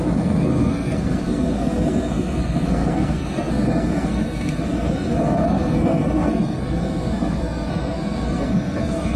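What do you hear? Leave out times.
Gas torch flame roaring steadily as it heats the seized, rusted clevis pins of a dump body's tailgate latch linkage to free them.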